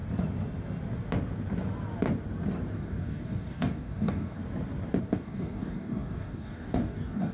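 Aerial fireworks shells bursting: about eight sharp bangs at uneven intervals, each with a short echo, over a steady low background noise.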